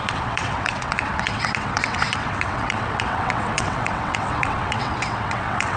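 Scattered sharp hand claps, about three to five a second and unevenly spaced, over a steady outdoor hiss.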